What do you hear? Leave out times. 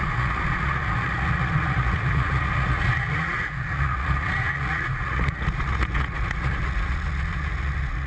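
Snowmobile engine running under way, its pitch rising a couple of times as it speeds up across the snow.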